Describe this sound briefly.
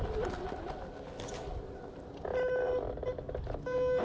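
Onewheel GT-S hub motor whining steadily under load as the board climbs a steep dirt hill, over wind rumble on the low-mounted camera.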